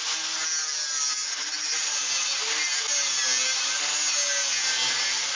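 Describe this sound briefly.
Angle grinder with a thin cutting disc cutting into a steel plate, a continuous harsh grinding hiss over the motor's whine, which dips and recovers as the disc bites into the metal.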